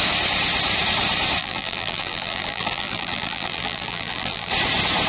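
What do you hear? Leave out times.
Homemade band sawmill running steadily while a wooden plank is fed along its table and ripped lengthwise by the band blade.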